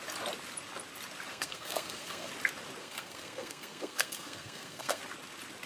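Swimming-pool water splashing and sloshing as a surfboard skids across it and a boy lands and wades in the water, with a few sharp slaps in the second half.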